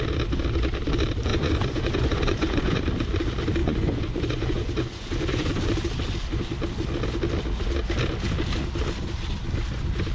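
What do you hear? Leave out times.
Trek Powerfly 4 electric mountain bike riding a rough trail: continuous tyre rumble and rattle over the ground, with wind on the microphone, easing briefly a few times.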